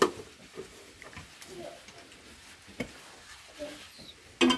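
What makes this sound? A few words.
pots and pans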